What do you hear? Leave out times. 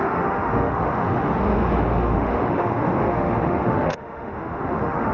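Wind rushing and buffeting over the microphone of a camera on a moving bicycle, a steady loud rush with deep rumble.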